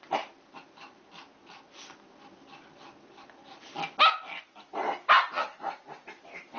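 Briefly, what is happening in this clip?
Two small dogs fighting, growling and barking in rapid short bursts.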